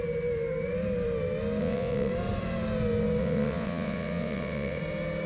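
Brushless motors and propellers of a 5-inch freestyle FPV quadcopter (Nazgul Evoque 5) whining in flight, the pitch wavering up and down with the throttle. The pitch dips briefly near the end, then climbs again.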